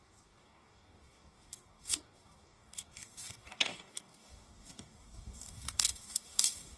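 Garlic being broken apart and peeled by hand: dry papery skins crackling and rustling, with scattered small clicks and a longer scratchy rustle about four seconds in.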